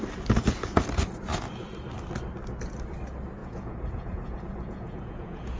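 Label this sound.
tissue paper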